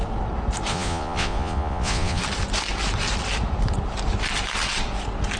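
Serrated bread knife sawing through a paper-wrapped sandwich, the wrapper crinkling in a series of short, irregular strokes.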